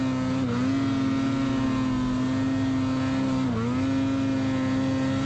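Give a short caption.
Snowmobile engine running at steady high revs under way through deep snow.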